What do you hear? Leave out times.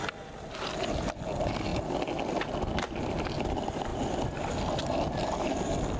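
Skateboard wheels rolling over rough asphalt in a steady rumble.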